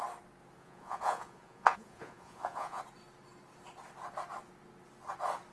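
Chef's knife sawing through seared beef steak on a wooden cutting board: about five short rasping slicing strokes at an even pace, with one sharp click about one and a half seconds in.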